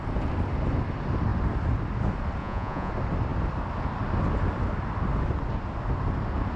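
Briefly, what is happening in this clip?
Wind buffeting the microphone over street traffic noise: a steady low rumble.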